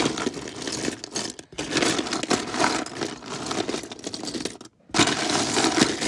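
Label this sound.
Lego pieces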